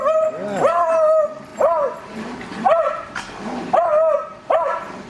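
A dog whining and yelping over and over, about one cry a second. Each cry rises sharply and then holds a high, steady pitch for a moment.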